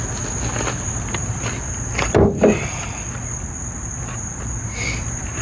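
Crickets chirping in a steady high drone, with two sharp knocks about a quarter second apart near the middle.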